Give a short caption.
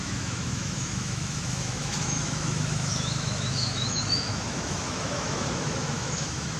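Outdoor background: a steady low rumble, like distant road traffic, that swells and fades, with a few short, high bird chirps scattered through it.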